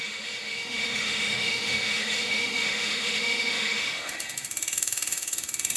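Early-2000s Powabyke 200 W DC front hub motor running under power with a steady electric hum, which cuts off about three and a half seconds in. The wheel then freewheels, and the hub makes a rapid, even ratchet-like clicking as it coasts.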